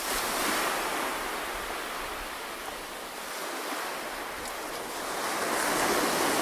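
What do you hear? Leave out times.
Ocean surf breaking and washing onto a sandy beach.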